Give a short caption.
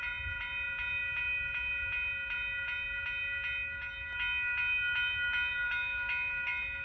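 Railroad grade-crossing warning bell ringing steadily with rapid, even strokes while the signals flash and the gates are down, over a low rumble.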